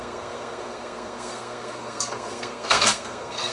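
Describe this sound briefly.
A fork clinking against a metal cooking pot a few times.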